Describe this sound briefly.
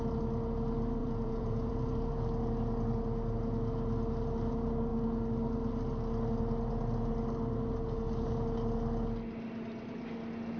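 Fishing boat's engine and net-hauling machinery running steadily with a constant two-tone hum over a low rumble while nets are hauled aboard.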